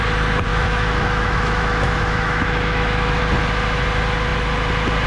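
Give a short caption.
Toyota 2AR 2.5-litre four-cylinder engine idling with the AC compressor engaged while the system is charged with R134a. It makes a steady hum over an even rush of air.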